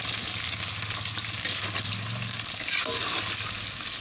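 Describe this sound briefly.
Cauliflower florets deep-frying in hot sunflower oil in a kadai.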